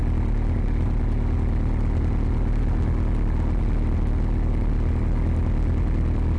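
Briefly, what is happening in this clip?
Kawasaki Z750S inline-four engine idling steadily, heard through the camera mounted on the bike as a heavy, unchanging low rumble.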